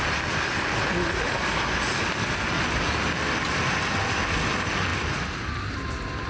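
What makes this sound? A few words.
frying pan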